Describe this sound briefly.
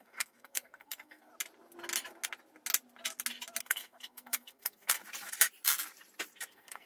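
Screws being driven by hand with a screwdriver into an MDF desktop: irregular metallic clicks and light rattles as the screwdriver turns and the screws and fittings are handled.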